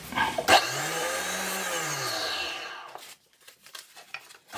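Small benchtop drill press motor running, its pitch dipping and climbing back again and again, with a few sharp scrapes and clicks about half a second in. It dies away about three seconds in and starts up again just before the end.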